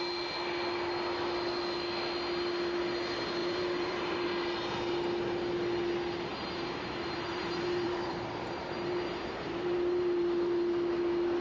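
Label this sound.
jet airliner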